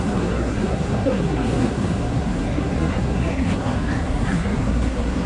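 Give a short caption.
Steady city traffic noise with a low rumble: buses and cars running in a busy square below.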